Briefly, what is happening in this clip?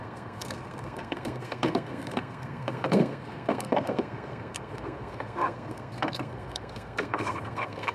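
Hand tools being picked up, handled and set down on a plastic work table: scattered light clicks and taps.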